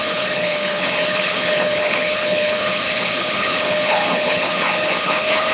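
A small motor running steadily: one constant whine over an even rushing hiss of air.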